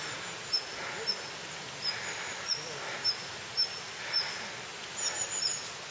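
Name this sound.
footsteps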